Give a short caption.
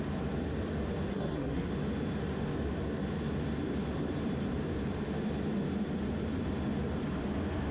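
Twin General Electric F414 turbofan engines of an EA-18G Growler running on the carrier deck, heard from the cockpit.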